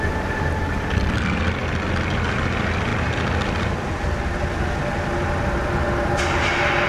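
A steady low rumble with a faint hiss over it; a rush of higher hissing noise comes in near the end.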